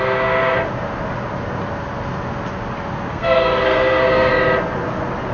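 Approaching MARC commuter train's locomotive horn sounding a chord of several notes: a short blast, then a longer blast about three seconds later, over a steady background hiss.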